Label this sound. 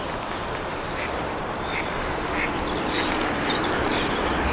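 animal calls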